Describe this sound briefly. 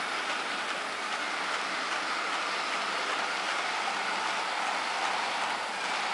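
Märklin H0 model freight train, a string of refrigerator wagons, rolling steadily past on Märklin M-track: a continuous, even rolling noise of the wagon wheels on the metal track.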